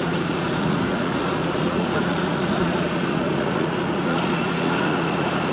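City bus engine running with a steady low hum.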